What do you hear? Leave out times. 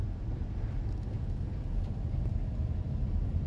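Steady low rumble of a GMC box van's engine and tyres, heard from inside the cab while driving on a snow-covered road.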